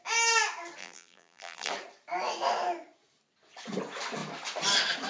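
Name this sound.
child laughter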